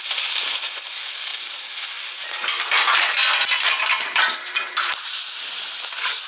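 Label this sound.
metal cutting tool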